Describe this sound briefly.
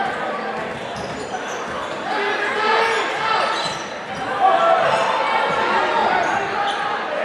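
Basketball being dribbled on a hardwood gym floor, the bounces echoing in a large gym over many overlapping voices of players and spectators.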